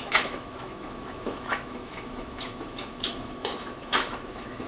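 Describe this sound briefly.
Close-miked eating of seafood boil: irregular sharp, wet clicks and crackles as shrimp shells are peeled and the meat is chewed.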